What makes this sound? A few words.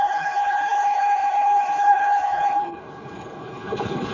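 train horn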